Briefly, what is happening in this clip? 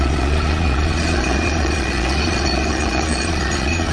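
Truck-mounted DTH borewell drilling rig and its air compressor running steadily.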